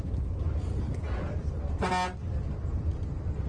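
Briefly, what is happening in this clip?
Steady low rumble of a diesel bus running on a dirt road.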